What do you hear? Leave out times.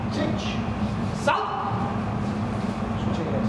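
Steady low electrical hum, with a few short noisy bursts over it.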